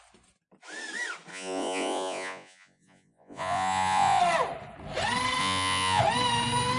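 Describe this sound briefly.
Corded electric drill working into the plywood wall of a shipping crate. Its motor whine dips and recovers in pitch as it loads up. It runs in three spells.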